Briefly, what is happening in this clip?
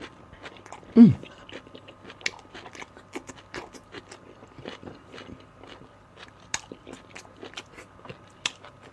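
Close-miked wet eating sounds of a man chewing and smacking his lips on beef bone marrow and pounded yam in ogbono soup: many short, sharp mouth clicks throughout.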